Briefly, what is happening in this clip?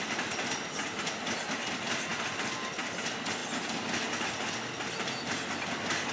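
New Jersey Transit Multilevel double-deck passenger train passing close by, its wheels clattering and rumbling over the rails, with an electric locomotive pushing at the rear.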